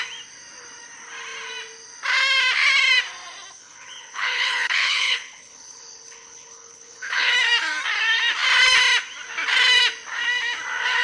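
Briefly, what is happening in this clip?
Blue-throated macaws giving harsh, raspy squawks.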